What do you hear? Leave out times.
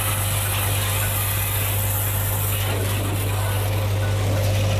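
Btali BT 1000 electric pressure washer running: its induction-motor pump hums steadily while the high-pressure water jet hisses against a car's bodywork.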